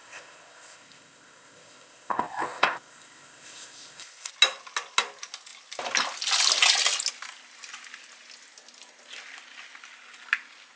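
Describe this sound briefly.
Glass spice jars and a stainless steel wire rack being handled and set down, with scattered clinks and knocks.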